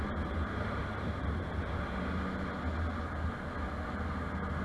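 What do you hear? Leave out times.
Motorcycle engine running at a steady cruising speed, a constant engine note over a low rumble, with wind and road noise.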